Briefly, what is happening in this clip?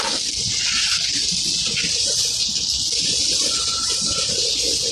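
Garden hose spraying water over a flower bed.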